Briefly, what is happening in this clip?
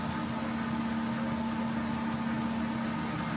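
Fiber cement board making machine running: a steady low motor hum over continuous mechanical noise, with the hum changing in pitch and strength a couple of times.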